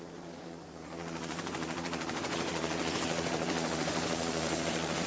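Small helicopter running on the ground: a steady engine drone with rapid rotor-blade chopping, growing louder about one and a half seconds in.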